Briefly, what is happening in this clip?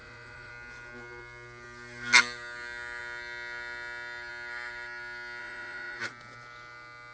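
An old Wahl magnetic-motor hair clipper humming steadily while its blades are grabbed and held by hand. The motor keeps humming against the stalled blades, which shows its low torque.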